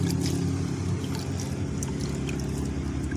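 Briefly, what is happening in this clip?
Gritty potting mix of sand and rice husk scooped and poured into a plastic pot and pressed down around the roots, with scattered crackly rustles, over a steady low droning hum.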